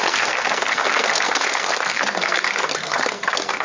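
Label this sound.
crowd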